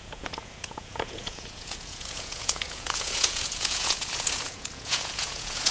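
Footsteps crunching through dry leaf litter and underbrush, with twigs crackling and branches brushing past, irregular and growing busier partway through.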